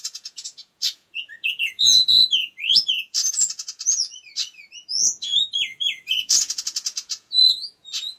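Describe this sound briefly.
Caged male pied bushchat (decu) singing prolifically. It gives a dense, unbroken run of quick whistled chirps that slide up and down, mixed with several harsh buzzy rattles.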